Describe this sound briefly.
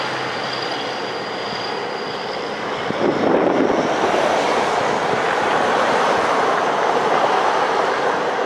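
PCC streetcars running on street track.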